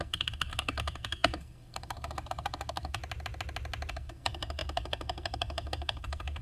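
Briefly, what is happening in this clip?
Mechanical keyboard typed on steadily: a stack-mounted Mode65 aluminium-cased board with lubed Designer Studio White Jade tactile switches on an FR4 plate and PBT keycaps. Rapid, continuous keystrokes with a few short pauses.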